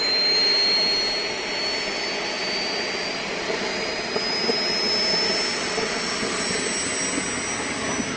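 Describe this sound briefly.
Turbines of radio-controlled model jets running on the ground: a loud rushing blast with high whines, one rising in pitch while others fall.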